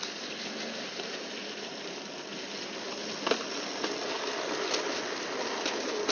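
Hornby model train, a small locomotive hauling freight wagons, running on model track: a steady whirring rumble from its electric motor and wheels that grows a little louder as it comes past, with a few sharp clicks in the second half.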